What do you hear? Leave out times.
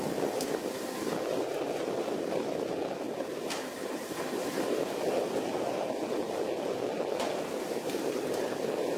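Steady rushing noise of a fishing boat under way in rough sea: water churning and spraying along the hull, with the boat's running noise under it.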